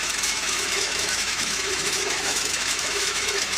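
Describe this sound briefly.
Tube ice harvested from a tube ice machine, the ice tubes pouring from the outlet chute and clattering continuously into a plastic basin over the machine's running noise.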